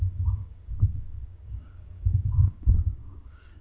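Low, uneven rumbling picked up by the microphone, with two stronger dull thumps about one second and three seconds in.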